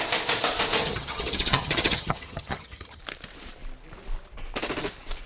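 Airsoft replicas firing on full auto: a long rapid burst at the start, scattered single shots, and another rapid burst near the end.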